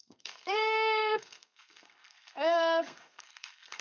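A child humming two held notes, the first longer and higher than the second, with plastic packaging crinkling faintly between them.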